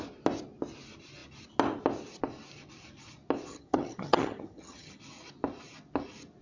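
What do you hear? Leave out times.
A pen writing: a dozen or more short, scratchy strokes at uneven spacing.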